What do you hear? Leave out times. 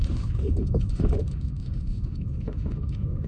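Water slapping against a kayak hull with a low wind rumble on the microphone, and scattered clicks and creaks as a spinning reel is cranked to wind in line with a fish on.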